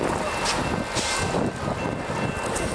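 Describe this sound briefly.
Metra commuter train with MP36PH-3C diesel locomotive 422 running through a station at speed without stopping.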